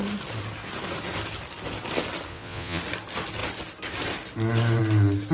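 Plastic courier bag and plastic wrapping crinkling and rustling as hands tear the package open and pull the item out. A person's voice sounds briefly near the end.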